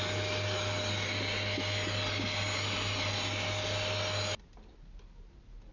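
Vacuum cleaner running steadily, its nozzle worked over the top of a kitchen extractor hood, then switched off abruptly about four seconds in. A few faint handling knocks follow.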